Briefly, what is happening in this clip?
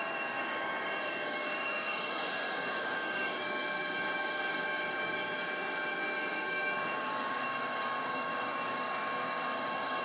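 Helicopter running steadily overhead: a constant whine at several steady pitches over an even rushing noise.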